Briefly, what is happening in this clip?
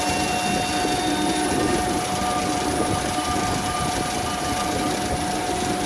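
Both router spindles of a dual-spindle CNC nesting machine running and cutting circles into a wood-based panel: a steady spindle whine over the rough noise of the bits cutting.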